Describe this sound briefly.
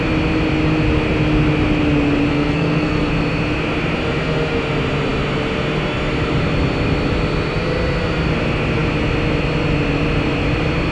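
SYMA X5HC-1 quadcopter's small brushed motors and propellers running, heard from its own onboard camera: a loud, steady whine whose pitch wavers slightly as the drone holds and shifts its position.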